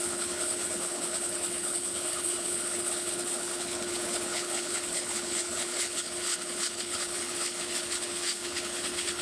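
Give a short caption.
Oliver bandsaw resawing a thick blank of dense live oak into veneers: a steady running hum with the blade cutting slowly through the wood.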